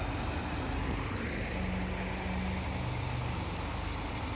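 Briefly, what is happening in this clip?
Heavy diesel engine of a sand-pumping barge running steadily under load.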